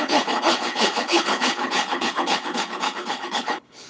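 Round file rasping back and forth in the wooden rifle stock, quick strokes about four or five a second, cutting the slot for the bolt handle. The filing stops shortly before the end.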